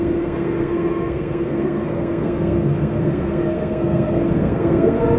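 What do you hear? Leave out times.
AM class electric multiple unit running, heard inside the carriage: steady rumble of wheels on rail under a constant electric whine.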